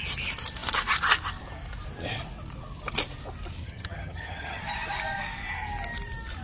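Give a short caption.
Knife scraping and tapping on a fish against a wooden board as it is scaled and gutted.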